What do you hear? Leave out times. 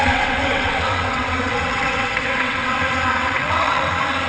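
Steady large-hall ambience: a low hum with indistinct background voices, and no clank of kettlebells.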